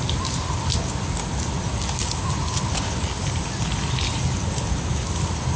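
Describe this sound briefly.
Wet clay-and-grass daub being pressed and worked by hand onto a stick chimney frame: faint, scattered sticky squishes and small clicks.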